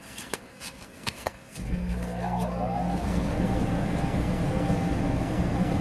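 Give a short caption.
A few light clicks of paper being handled.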